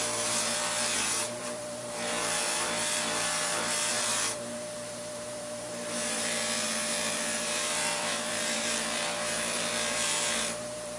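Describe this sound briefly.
Bench buffer motor running with a steady hum while a loose-leaf cloth buffing wheel rubs over a carved wooden slingshot fork with a CA glue finish, polishing it to a gloss.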